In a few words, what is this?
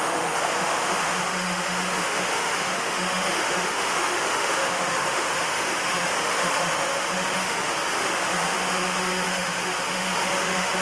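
quadcopter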